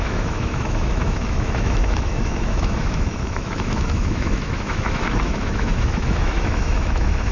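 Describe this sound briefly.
Wind rushing over an action camera's microphone on a mountain bike moving at speed, with steady tyre noise and frequent short rattles and knocks from the bike over rough trail.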